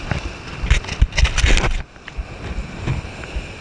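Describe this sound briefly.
Ocean surf washing over the shoreline with wind noise on the microphone and scattered small knocks.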